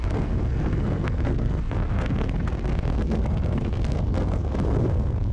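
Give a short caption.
Loud, steady wind rumble buffeting the microphone as a Honda ST1100 Pan European motorcycle rides along at road speed.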